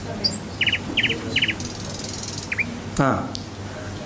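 A small bird chirping: three short trilled chirps about 0.4 s apart, with a few thin high whistles and a short falling chirp, over a steady low hum.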